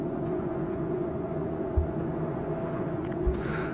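Steady mechanical hum with several fixed pitches, the building's background machinery droning through the room, with a soft low bump about two seconds in.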